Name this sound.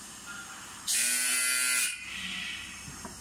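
compressed air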